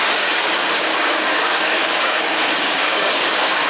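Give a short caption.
Freight train of tank cars rolling past close by: a steady rumble and roar of steel wheels on rail.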